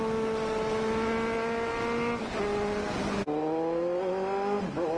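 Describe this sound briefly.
Kawasaki Z900 inline-four engine under hard acceleration.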